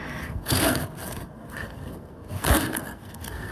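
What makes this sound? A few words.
footsteps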